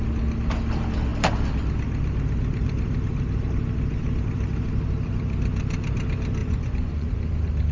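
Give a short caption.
1971 International Harvester Loadstar 1600 truck engine idling steadily.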